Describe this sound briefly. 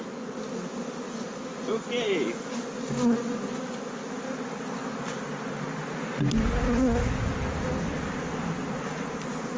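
Honey bees buzzing in a steady hum around opened hives, defensive bees that have just been stinging the beekeeper.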